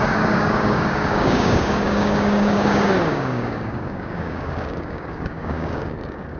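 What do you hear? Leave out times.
Turnigy Park 450 brushless electric motor spinning an APC 9x6E propeller on a HobbyZone Super Cub RC plane, a steady whine heard through wind noise on the onboard microphone.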